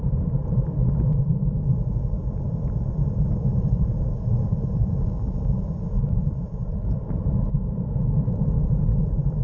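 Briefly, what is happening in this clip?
Wind rushing over the microphone of a camera on a road bike descending at speed: a loud, steady low rumble, with a few faint clicks.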